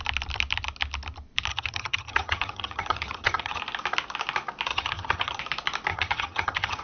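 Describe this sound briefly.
Fast typing on a Groovestone GS104 mechanical keyboard with cream switches, PBT keycaps and a plastic-wrap-modded hot-swap PCB.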